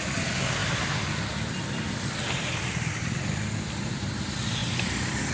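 Motorcycles riding past one after another, their engines running with a steady low drone.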